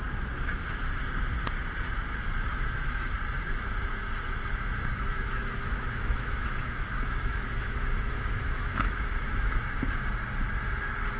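VW Mk3 Jetta cruising at a steady highway speed: even engine and road noise with no change in pace.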